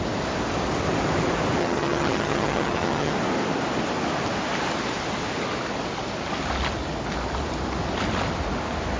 In the beach, Sound of the waves
Zoom H6 MS+ Rode NT4
Yilan County, Taiwan, 26 July